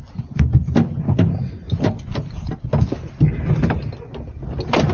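Knocks, bumps and scraping from a pilot in a parachute harness climbing into a glider's cockpit, a scattered run of sharp clicks and thuds, with wind rumbling on the microphone.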